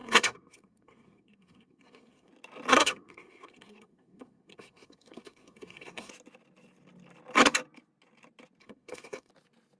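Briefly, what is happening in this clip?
Tim Holtz lever-action paper trimmer with a crinkle-edge blade chopping through paper.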